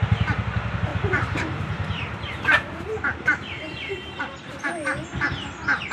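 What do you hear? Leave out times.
Backyard chickens feeding from bowls: many short, sharp chirps and clicks in quick succession, with a few lower clucks.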